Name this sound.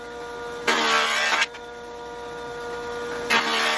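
jointer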